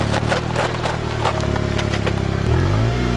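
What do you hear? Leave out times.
Ford Ranger pickup's engine running steadily as the truck drives off.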